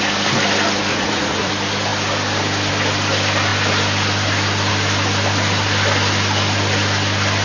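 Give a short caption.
Aquarium water bubbling and splashing from tank aeration and filters, over the steady low hum of electric air pumps.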